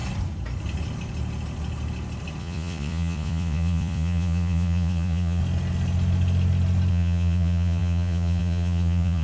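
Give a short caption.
1962 Mercury Comet's straight-six engine starting from cold.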